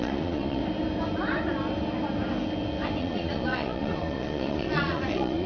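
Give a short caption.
Inside an MRT train carriage at a station: a steady hum of the train's running equipment, with passengers talking in the background and a few short clicks.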